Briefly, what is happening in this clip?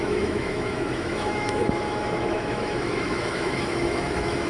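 Steady whirring of an equipment shelter's air conditioning and cooling fans.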